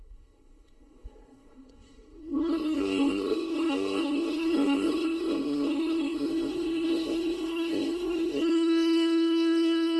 bonifazius, bürknerstr. - Mundharmonika
Mundharmonika / mouth organ